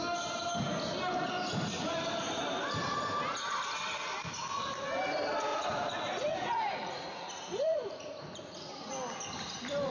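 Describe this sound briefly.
Basketball bouncing on a sports hall's wooden court during play.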